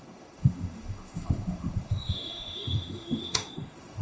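Computer keyboard keystrokes and mouse clicks: a run of quick, irregular taps, with one sharp click near the end.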